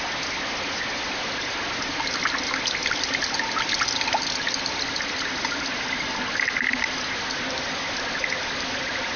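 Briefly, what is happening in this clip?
Water trickling and pouring steadily into a garden pond, heard muffled through a camera held underwater.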